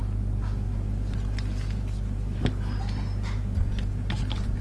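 Steady low electrical mains hum with a few faint clicks from handling a flux syringe at a circuit board. There is a sharper click about two and a half seconds in and a soft low knock a second later.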